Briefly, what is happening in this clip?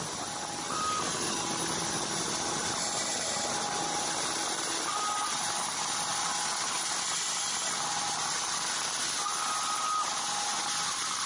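Small CNC router's spindle running steadily as its engraving bit mills isolation traces into a copper-clad circuit board, with short higher tones coming and going as the machine moves.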